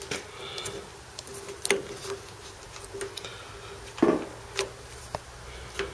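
Handling noise: scattered light clicks and knocks as a hand handles the wiper spindle's cap and nut. The loudest knock comes about two-thirds of the way through.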